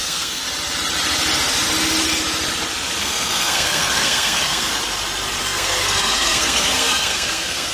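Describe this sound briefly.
Band sawmill at work.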